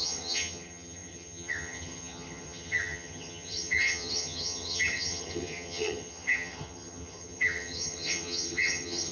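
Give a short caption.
Birds chirping: quick runs of high chirps that come and go.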